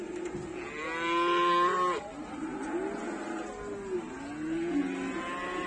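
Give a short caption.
Many cows mooing over one another, one call after another with hardly a gap, several of them long, high calls.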